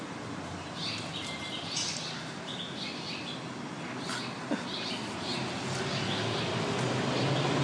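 Small birds chirping in short, scattered calls over a steady low background hum, with a brief click near the middle; the hum grows louder near the end.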